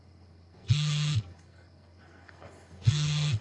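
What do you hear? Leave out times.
Mobile phone vibrating with an incoming call.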